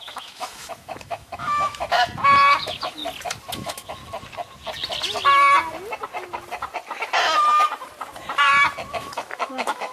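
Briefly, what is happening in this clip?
Chickens clucking and calling, with a rooster crowing.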